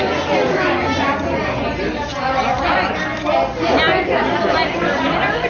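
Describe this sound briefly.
Overlapping, indistinct chatter of several people in a room, with a few light clicks of small metal parts being handled.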